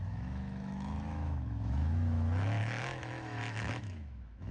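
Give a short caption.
Mega truck engine revving hard, its pitch rising and falling several times.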